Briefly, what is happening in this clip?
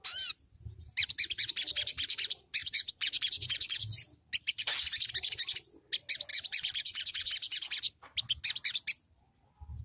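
A sunbird (sogon) singing in bouts of fast, very high-pitched chittering trills.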